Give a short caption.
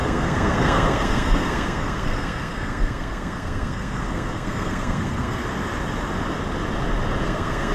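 Heavy ocean surf breaking and washing up a beach, with wind buffeting the microphone.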